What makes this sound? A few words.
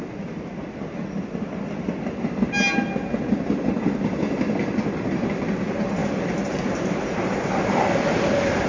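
train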